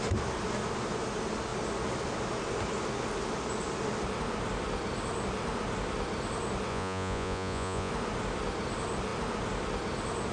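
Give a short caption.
Honeybee colony humming: the steady, dense buzz of many bees around the hives.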